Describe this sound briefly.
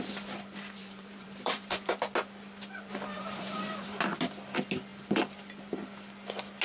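Stone pestle crushing garlic cloves and peppercorns in a flat stone mortar (cobek).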